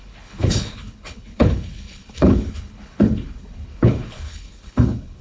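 Slow footsteps of tall platform boots on a wooden floor: about seven heavy steps, roughly one every 0.8 seconds.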